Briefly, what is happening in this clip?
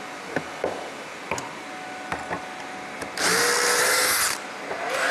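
DeWalt cordless drill boring pocket holes through a Kreg jig into LP SmartSide composite trim board.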